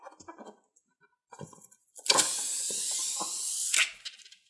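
Rubber balloon handled with soft rubbing and clicks, then a loud steady hiss of air being squeezed out through the balloon's opening, lasting about a second and a half and stopping suddenly.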